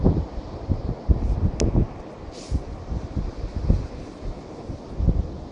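Wind buffeting the microphone in irregular low gusts, with one sharp click about one and a half seconds in.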